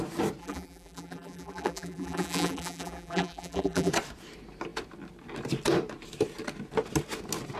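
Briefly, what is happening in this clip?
Hands handling and opening a cardboard miniatures box: scattered taps, scrapes and rustles of cardboard and packaging.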